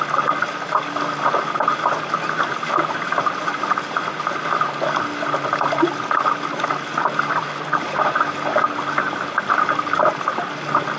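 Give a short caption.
Water splashing and lapping against the hulls of a catamaran under sail, with many small irregular slaps.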